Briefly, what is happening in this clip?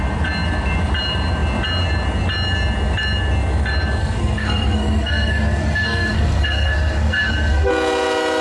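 Diesel locomotive rumble from passing and approaching freight trains.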